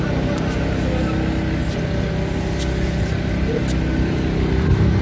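A steady low mechanical hum, engine-like, with a few low thumps near the end.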